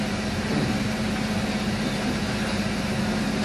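Steady room tone: a constant low hum with a faint hiss, unchanging throughout.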